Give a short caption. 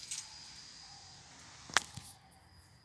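Night insects trilling steadily in a high, even tone.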